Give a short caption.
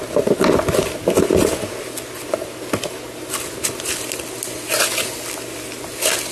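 Soft serve slime being squished and pressed by hand, giving irregular sharp clicks and pops.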